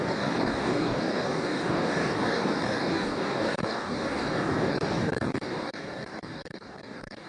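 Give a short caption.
Motorboat under way, powered by a Johnson 90 hp outboard: wind on the microphone and water rushing against the hull over the steady hum of the motor.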